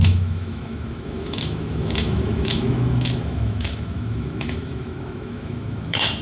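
Small knife slicing through an onion held in the hand, a short crisp cut about every half second, with one louder clack near the end.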